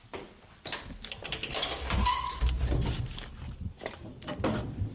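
Knocks, scrapes and clatter of someone climbing up onto a flat roof, with heavy handling rumble in the middle, while dogs bark.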